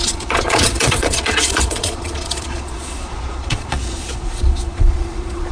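A bunch of keys jangling and rattling for about two seconds, then a single sharp click about three and a half seconds in from the power button of a dashboard rear-view camera monitor being pressed. A faint steady hum follows.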